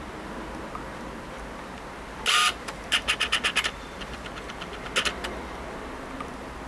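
Plastic rotary thermostat dial being turned by hand to switch on a brooder heat bulb. One loud short click or scrape, then a quick run of about seven sharp clicks, fainter clicks, and a final pair of clicks.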